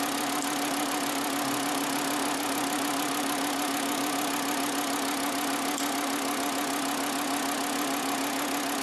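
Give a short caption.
2009 Volkswagen Jetta's 2.5-litre inline five-cylinder idling rough with a severe misfire, cylinder number one not contributing, with a few light clicks.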